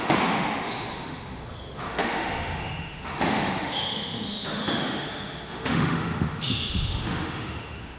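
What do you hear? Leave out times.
A squash rally.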